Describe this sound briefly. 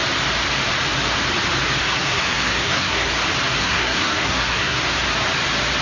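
Steady, even industrial roar of a furnace plant, unchanging throughout.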